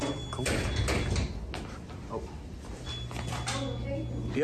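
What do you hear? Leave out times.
Sliding doors of an Otis hydraulic elevator at the ground floor.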